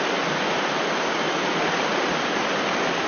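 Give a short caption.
Steady rush of flowing river water, an even hiss that holds level without breaks.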